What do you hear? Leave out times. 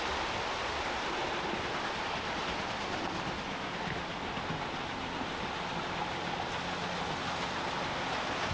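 The Great Laxey Wheel, a 72-foot working water wheel, turning: a steady rush of water spilling through its buckets.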